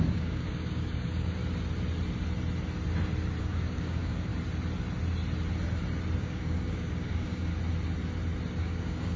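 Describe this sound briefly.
Steady low mechanical hum.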